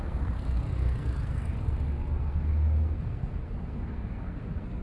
Yuzhu 3rd St., Xinxing Dist. - Shopping district
walking in the Shopping district, Traffic Sound
Kaohsiung City, Taiwan, 15 May 2014, 19:54